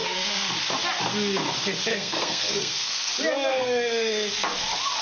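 A hot whole roast chicken on an oven rack sizzling steadily in its dripping fat, just out of the oven. Voices call out briefly, loudest about three and a half seconds in.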